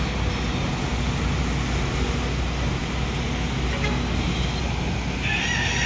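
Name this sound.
rooster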